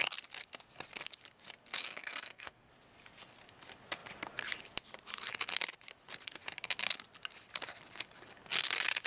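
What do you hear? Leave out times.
Thin cigarette paper rustling and crinkling in irregular short bursts as it is handled and slid against a freshly sharpened knife edge to test its sharpness.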